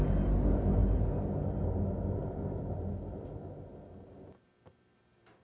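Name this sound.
trailer music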